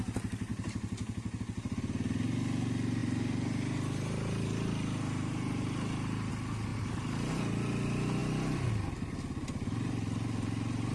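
Motorcycle engine ticking over with an even beat, then pulling away about one and a half seconds in and running steadily under way, its pitch rising briefly near the end.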